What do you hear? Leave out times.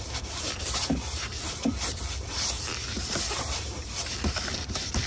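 Foam applicator wrapped in a chamois rubbing over a car seat's upholstery as a coating is wiped on.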